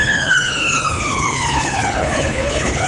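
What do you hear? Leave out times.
Emergency-vehicle siren wailing.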